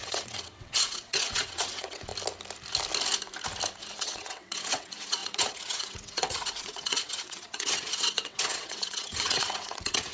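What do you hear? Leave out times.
Snail shells clattering and clinking against an aluminium pot and a metal spoon as the snails are stirred, a dense, irregular run of sharp clicks.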